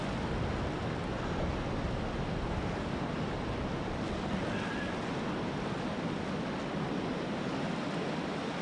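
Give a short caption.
Class 4 whitewater rapid rushing loudly and steadily around a kayak, heard from right on the water.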